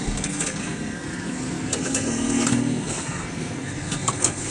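Road traffic running steadily, with one motor vehicle's engine swelling louder and then falling back in the middle. A few light, sharp clicks sound over it.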